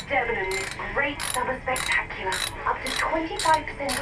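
Hand work inside the front of a Honda PCX scooter: short, sharp clicks and rattles of tools and parts being handled, about two a second, with a voice talking underneath.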